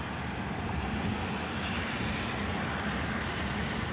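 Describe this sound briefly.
Steady road noise of a car driving, heard from inside the car: a low rumble with an even hiss from the tyres on wet pavement.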